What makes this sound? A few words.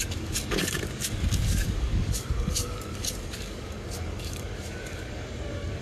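rustling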